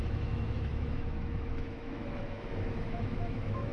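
John Deere tractor engine running steadily, heard from inside the cab as a low rumble, with two sharp clicks close together near the end.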